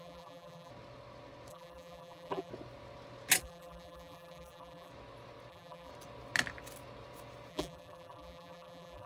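Four light clicks and taps from a glue pen and tweezers handling a paper die-cut on a cutting mat, the sharpest about three and a half seconds in. They sound over a steady low hum.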